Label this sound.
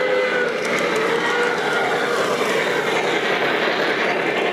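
model train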